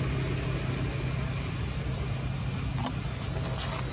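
Steady low engine hum, with one sharp click about three seconds in and a few faint high ticks before it.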